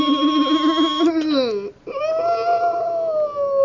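A girl's long, high-pitched whine amid laughter: one wavering note that slides down and breaks off about two seconds in, then a second, higher note held and slowly falling.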